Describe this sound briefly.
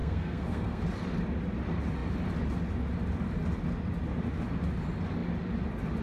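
Steady low rumble of a vintage M-24 tram car in motion, heard from inside the car as it runs along the street track.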